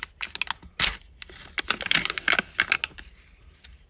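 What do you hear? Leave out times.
Thin plastic film lid being peeled off a clear plastic blister tray of gummy candy.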